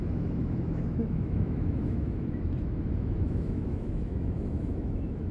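Steady low rumble of nearby street traffic.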